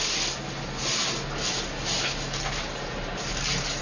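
Rustling and handling noise as items are picked up and moved off camera, in several short soft swells.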